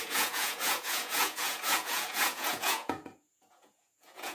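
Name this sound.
hand saw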